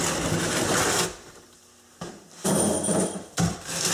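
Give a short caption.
Heavy cut granite countertop slab being slid across the cabinet top and shoved into place against the other slab: rough stone scraping in three long pushes, with a few knocks between.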